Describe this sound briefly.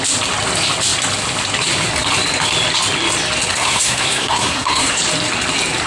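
Thick coconut-milk and chili rendang gravy simmering and sizzling in a wok, with a steady bubbling hiss and frequent short pops.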